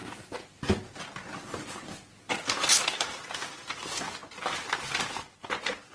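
Brown kraft packing paper rustling and crinkling in irregular bursts as hands push and fold it aside inside a cardboard box, with a light knock about half a second in.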